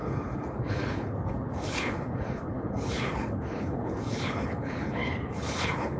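A man breathing hard through push-ups, a forceful breathy exhale roughly every second or so in time with the reps, over a steady low background rumble. A couple of faint short chirps come near the end.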